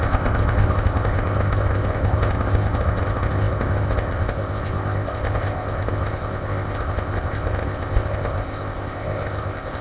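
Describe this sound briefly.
Wind rushing over the microphone of a bike-mounted camera while riding at speed: a loud, steady low rumble.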